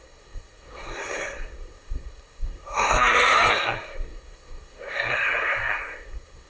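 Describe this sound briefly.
A woman's audible breathing through a yoga twist.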